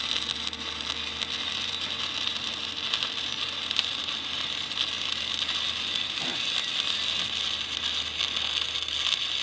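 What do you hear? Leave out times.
Stick (shielded metal arc) welding arc crackling steadily as the electrode rod burns along a fillet weld on a steel gusset plate.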